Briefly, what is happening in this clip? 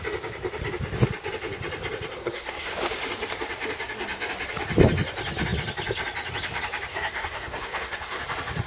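LMS Royal Scot class 4-6-0 No. 46115 'Scots Guardsman', a three-cylinder steam locomotive, approaching with steady rhythmic exhaust beats that grow steadily louder as it nears.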